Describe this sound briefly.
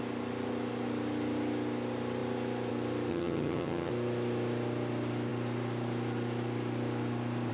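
A steady mechanical drone.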